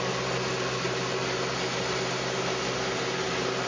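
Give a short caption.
Tractor engine running steadily with a PTO-driven Valentini FR implement working a gravel road: an even mechanical drone with several held tones under a hiss.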